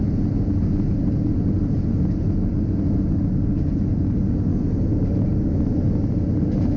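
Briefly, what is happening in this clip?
Train in motion heard from on board: a steady, heavy rumble of wheels on the rails mixed with wind.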